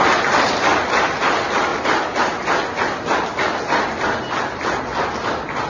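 A group of people clapping: a burst of applause that settles into rhythmic clapping in unison, about three or four claps a second, fading out near the end.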